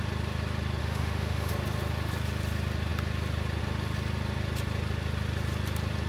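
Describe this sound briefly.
Chainsaw cutting a fallen tree across a trail, over a steady low engine drone.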